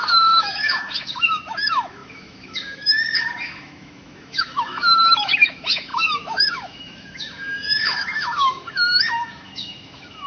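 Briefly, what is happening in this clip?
Black-naped oriole (kepodang) singing in the wild.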